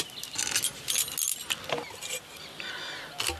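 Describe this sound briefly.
Sharp, irregular clicks and crunches of a rohu fish being cut into steaks on a bonti blade.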